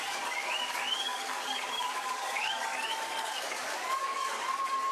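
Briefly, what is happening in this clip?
A large audience applauding in a long, steady ovation, with voices cheering and calling out over the clapping.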